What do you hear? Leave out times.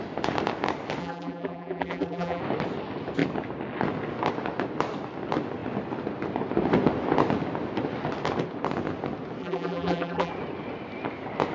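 New Year's fireworks and firecrackers going off together: a dense, continuous crackle of overlapping bangs with no pause, some sharper reports standing out.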